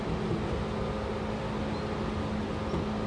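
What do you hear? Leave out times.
Tobu 6050 series electric train running at steady speed, heard inside the motor car: rumble of wheels on rail under a steady whine from the TM-63B traction motors and gears.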